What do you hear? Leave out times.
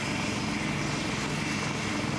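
HAL Light Combat Helicopter's twin Shakti turboshaft engines and rotors running steadily while it taxis on the ground: a steady high turbine whine over a chopping rotor beat.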